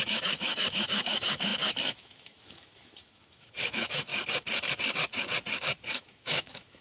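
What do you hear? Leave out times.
Folding hand pruning saw cutting into living wood at the base of a small tree, in quick, even back-and-forth rasping strokes.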